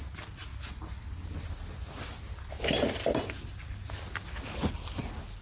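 Handling sounds of hoof trimming: small clicks and scuffs as a horse's hoof is lifted and a steel hoof rasp is set against it, with two louder scuffs about two and a half seconds in.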